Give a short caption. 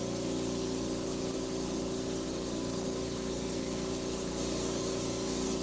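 Electric pest-control sprayer running steadily: a constant motor hum with an even hiss of spray from the wand.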